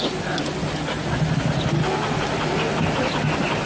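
Bark Off ultrasonic bark-deterrent unit emitting its steady, very high-pitched tone on the higher-frequency setting.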